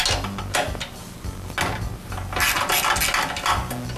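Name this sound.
ratchet wrench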